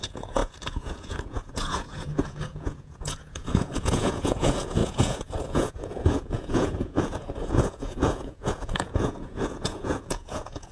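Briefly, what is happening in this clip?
Close-miked biting and chewing of frozen foam ice, a steady run of dense crackly crunches with a few louder clusters as fresh bites break off.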